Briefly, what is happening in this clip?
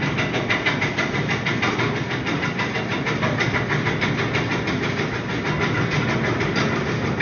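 Electric areca nut (supari) cutting machine running steadily: a motor hum under a fast, even clatter of the nuts being chopped, with the cut pieces rattling out of the chute into a plastic tray.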